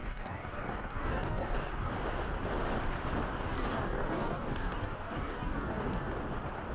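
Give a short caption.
Wind rushing over a helmet-mounted camera's microphone as a horse gallops across country, with the horse's hoofbeats underneath and scattered sharp ticks.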